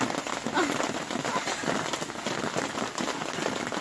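Rain falling on a plastic tarp tent: a steady hiss full of dense, irregular small ticks from the drops hitting the sheeting.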